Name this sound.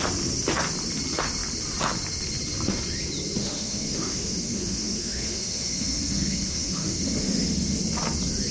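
footsteps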